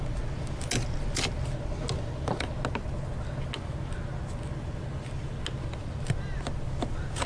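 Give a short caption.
Steel wrench clinking and scraping on a rusty antenna mount as it is worked loose: sharp metallic clicks at irregular intervals, over a steady low rumble.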